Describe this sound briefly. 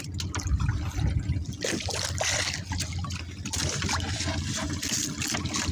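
Water dripping and splashing as a wet gill net is hauled in by hand over the side of a small boat.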